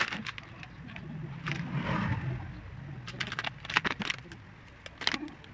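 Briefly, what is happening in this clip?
Dry pet treats and their plastic packaging being handled: a series of short sharp clicks and crinkles as crisp treats are set down on a plate.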